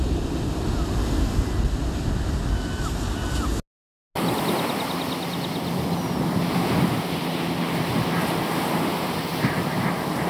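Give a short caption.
Rough surf breaking and washing on a shingle beach, with wind buffeting the microphone.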